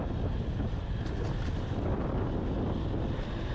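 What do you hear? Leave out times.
Dirt bike engine running steadily while riding a trail, with brief revs several times as the throttle is worked. Wind noise on the microphone throughout.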